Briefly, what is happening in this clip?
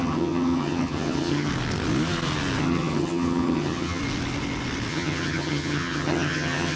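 Motocross dirt bike engines revving up and down over and over.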